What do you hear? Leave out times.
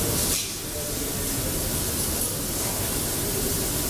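Steady hiss of background noise with no speech.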